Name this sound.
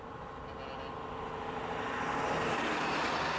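truck engine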